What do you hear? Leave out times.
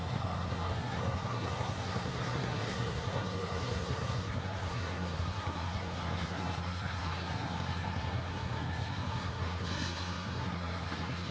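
Two diesel locomotives running steadily at low throttle as they pull a hopper train slowly past, a steady low engine drone mixed with the rolling noise of steel wheels on rail.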